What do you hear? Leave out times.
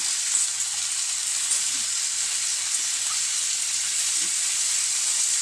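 Chicken quarters sizzling steadily in a double-sided non-stick fry pan, with an occasional sharp pop.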